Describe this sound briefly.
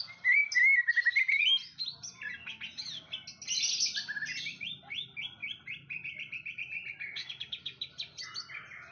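White-rumped shama (murai batu) singing continuously: rapid trills and runs of high whistled notes in quick succession.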